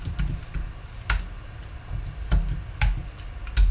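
Typing on a computer keyboard: irregularly spaced keystrokes with a few sharper clicks, as a line of Java code is entered.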